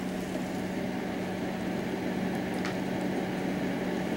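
Steady room tone: a low, even hum under a soft hiss, with one faint tick a little over two and a half seconds in.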